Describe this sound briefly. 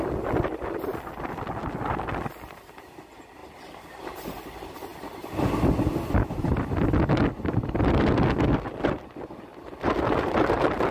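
Passenger train running along the track, heard from an open coach doorway: wheel-and-rail running noise mixed with wind rushing past the microphone.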